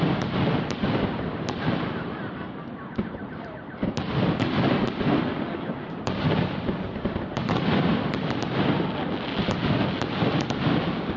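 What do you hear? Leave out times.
Fireworks display: aerial shells bursting in rapid succession, with sharp bangs and crackling over a continuous rumble of explosions. The bursts come in waves.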